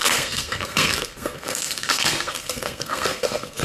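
Plastic packing tape being peeled off a cardboard box by hand, ripping away and crinkling in a string of short, irregular bursts.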